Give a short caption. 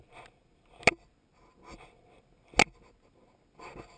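Paintball markers firing.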